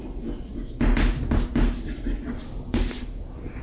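Chalk writing on a chalkboard: a few short scratching strokes, most of them between about one and three seconds in.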